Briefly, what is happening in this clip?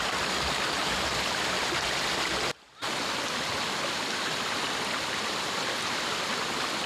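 Shallow rocky stream rushing over small cascades, a steady hiss of running water.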